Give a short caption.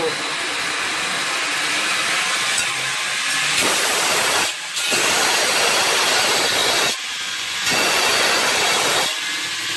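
Belt grinder running while a high-speed steel knife blank is pressed against the belt: a loud, steady grinding hiss over the motor's hum, broken by a few abrupt cuts.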